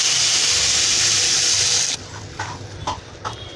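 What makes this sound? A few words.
pouring water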